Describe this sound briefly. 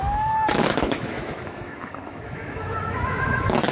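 Fireworks going off close by in four bursts of rapid crackling.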